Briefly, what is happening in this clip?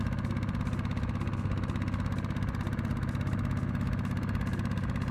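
Single-cylinder diesel engine of a two-wheel walking tractor running steadily under load as it tries to drag a trailer of rice sacks out of sticky mud.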